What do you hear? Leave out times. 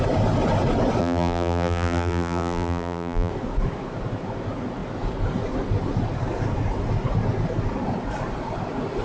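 Ocean surf breaking and washing up on a sandy beach, a steady rushing hiss of waves.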